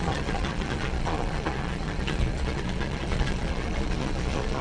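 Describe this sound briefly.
Bulldozer's diesel engine running steadily.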